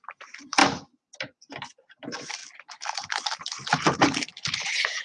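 Loose laser-cut wood pieces and paper sheets being handled on a tabletop. First come light clicks and knocks, then a steady rustle of paper from about two seconds in, with a few low knocks.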